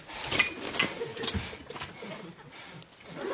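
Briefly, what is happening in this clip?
China and a metal teapot clinking on a tea tray in a few light knocks.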